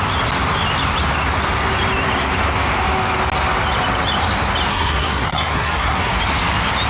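Outdoor background of a steady low rumble with faint birds chirping now and then.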